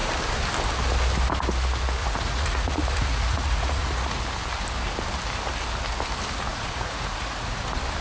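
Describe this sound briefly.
Light rain pattering.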